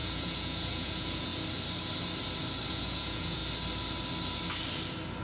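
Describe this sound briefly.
M7 railcar toilet flushing.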